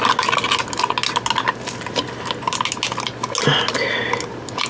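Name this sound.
rose petals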